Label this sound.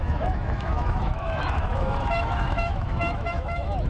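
crowd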